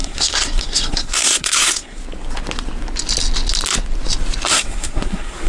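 A cat crunching dry kibble. Over it come loud rips of Velcro as the hook-and-loop straps of its harness are pulled open: a long one about a second in, then two shorter ones about three and a half and four and a half seconds in.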